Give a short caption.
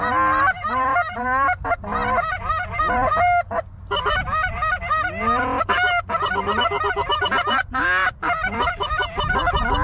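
Canada goose honking and clucking.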